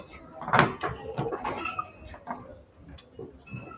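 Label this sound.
puppets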